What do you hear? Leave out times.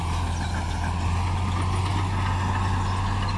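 Heavy diesel engine of a bulldozer running under load.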